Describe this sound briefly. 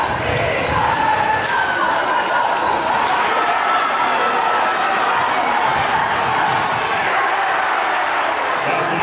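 Live basketball game sound: a crowd's voices and shouting fill the gym while a basketball bounces on the hardwood court, with many short knocks from the ball and play.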